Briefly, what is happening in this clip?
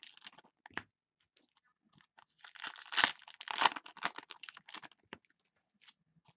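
Foil trading-card pack wrappers (2015 Panini Contenders baseball) being torn open and crinkled by hand, one pack after another.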